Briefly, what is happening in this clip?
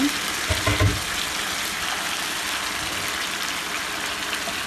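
Marinated chicken pieces sizzling in hot oil in an uncovered frying pan, a steady hiss.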